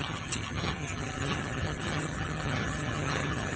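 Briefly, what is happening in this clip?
Plug-tobacco slicing machine running.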